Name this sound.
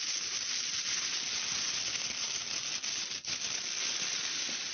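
plastic wrapping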